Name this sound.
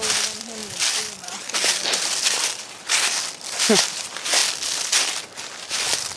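footsteps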